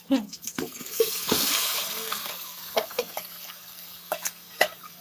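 Raw chicken pieces dropped into hot oil with sautéed garlic and onion, setting off a loud sizzle about a second in that slowly dies down. A metal ladle knocks against the metal pots several times.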